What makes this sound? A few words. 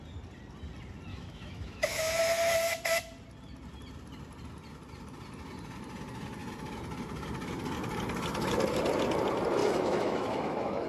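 train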